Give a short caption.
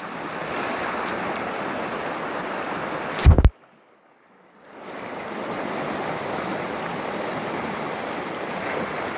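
River water rushing steadily over rocks.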